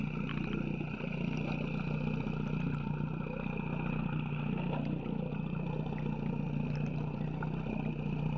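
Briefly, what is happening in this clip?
Outboard motor running steadily under way, heard from underwater beside its spinning propeller: an unbroken low drone.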